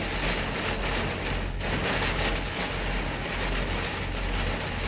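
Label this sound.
rain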